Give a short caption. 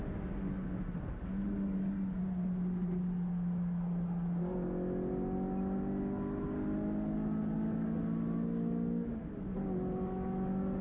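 Renault Clio 182's 2.0-litre four-cylinder engine, breathing through a cone filter intake, running hard at track speed as heard from inside the cabin. Its pitch holds steady for stretches, with several sudden changes in pitch.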